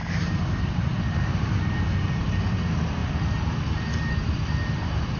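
Steady low outdoor rumble, with a faint high-pitched beep repeating in short, evenly spaced pulses and a single sharp click just after the start.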